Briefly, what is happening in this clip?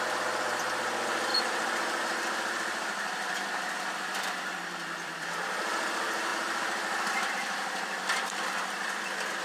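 Truck engine heard from inside the cab while driving on a sandy dirt road, its pitch rising and falling as the revs change, with scattered clicks and rattles.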